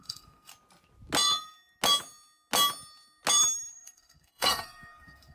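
Five revolver shots at steel plate targets, each followed at once by the ring of the struck plate. The first four come about two-thirds of a second apart, with a longer pause before the fifth; all five are hits, a clean string.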